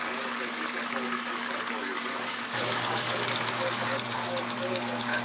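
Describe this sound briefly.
Amana top-loading washing machine running with a steady motor hum.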